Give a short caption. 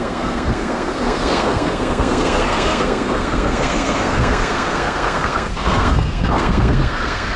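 Mountain bike rolling downhill on a car-packed snow road.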